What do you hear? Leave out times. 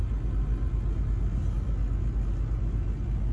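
Steady low road and engine rumble inside a vehicle cruising at highway speed.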